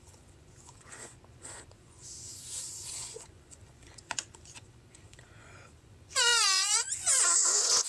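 Air forced through the holes of a rubbery squishy toy, squealing loudly about six seconds in with a pitch that dips and rises, then a hissing squeal. Before that there are only faint hisses and small clicks.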